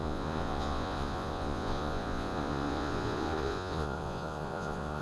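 Steady rushing noise of riding an electric unicycle on wet pavement: wind buffeting the microphone and the tyre hissing on the wet road, with a steady low hum joining about four seconds in.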